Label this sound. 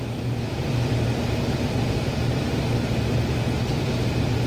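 sparrow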